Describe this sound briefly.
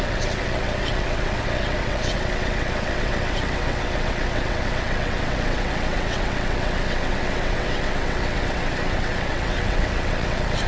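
Steady low machine hum, like a running engine or nearby traffic.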